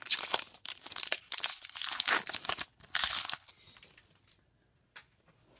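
Foil Pokémon booster-pack wrapper crinkling and rustling as the opened pack is handled and the cards are pulled out. The crinkling stops about three and a half seconds in, leaving near quiet with a few faint clicks.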